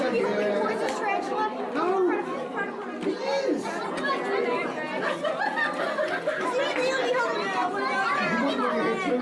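Overlapping chatter of a group of children, many young voices talking at once with no single clear speaker.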